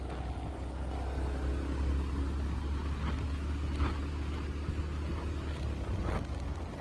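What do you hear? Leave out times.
Motorcycle ride through town traffic: steady engine, wind and road noise, with vehicle horns honking.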